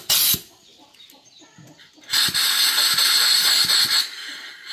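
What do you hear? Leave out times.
Compressed-air blow gun on a coiled air hose blasting dust off a small diesel engine.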